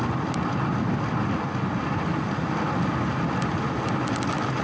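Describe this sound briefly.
Road traffic heard from a moving bicycle: a steady rush of wind and tyre noise.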